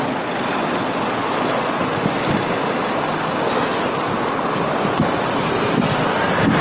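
Steady outdoor background noise, an even hiss with no distinct source, with a few soft low bumps in the second half.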